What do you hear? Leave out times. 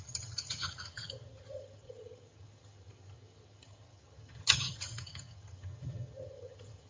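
Soldering-iron work on a power-supply circuit board.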